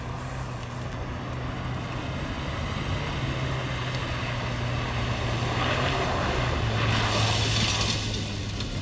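Fiat Panda 4x4 driving through a shallow pool toward the listener: a steady engine hum grows louder as it nears, and a rush of splashing water rises about five and a half seconds in and dies away after eight as it drives out of the water.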